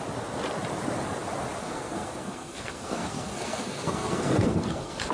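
Fingertips rubbing and blending soft pastel on pastel paper, close to the microphone: an uneven rushing scrape. About four seconds in there is a dull thump, followed by a couple of light taps.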